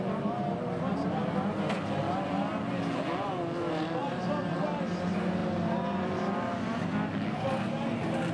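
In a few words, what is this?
car engine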